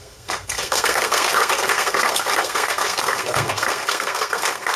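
Small audience applauding with hand claps, starting about half a second in and quickly filling out into steady clapping.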